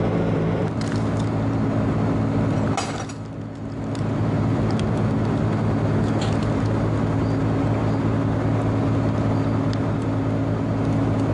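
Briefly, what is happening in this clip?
Parked delivery box truck running steadily, a constant low droning hum.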